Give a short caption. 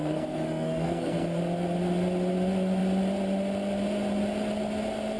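Renault Mégane race car's engine heard from inside the stripped cabin under racing load, its note climbing slowly as the revs build.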